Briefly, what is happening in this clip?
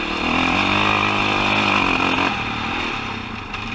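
KTM 525 XC-W dirt bike's single-cylinder four-stroke engine running under way, its pitch climbing and dropping again and again as the throttle is opened and closed.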